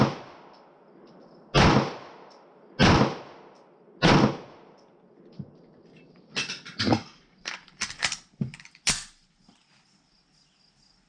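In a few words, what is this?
pistol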